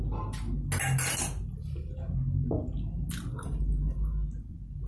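Tableware and eating sounds: a steel bowl clatters as it is set down about half a second in, the loudest moment. A few light clicks follow as fingers work chutney on a plastic plate and she eats. A steady low hum runs underneath.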